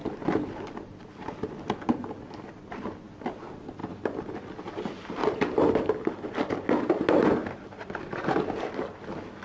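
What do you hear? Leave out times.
Cardboard box and plastic wrapping being handled and opened, with irregular crinkling, rustling and tearing.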